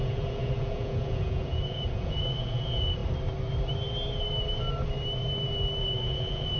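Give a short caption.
Airflow rushing over a glider in flight, heard as a steady low rumble.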